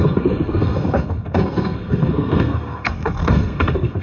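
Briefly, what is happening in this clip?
Skateboard riding a homemade bowl ramp.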